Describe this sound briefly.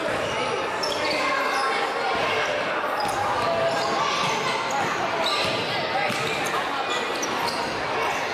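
Basketballs bouncing on a hardwood gym floor, with many indistinct voices of players and onlookers echoing in the gym throughout.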